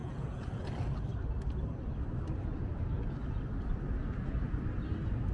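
Busy downtown street ambience: a steady low traffic rumble with faint voices of passers-by and scattered small clicks.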